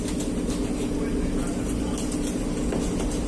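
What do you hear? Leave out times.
A sharp knife cutting a fillet off a snook along the backbone: faint scraping and small clicks as the blade works through flesh and bone.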